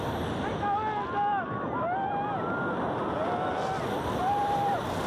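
Roller coaster ride from a front seat: a steady loud rush of wind and train noise, with several riders yelling over it in short, overlapping rising-and-falling cries throughout.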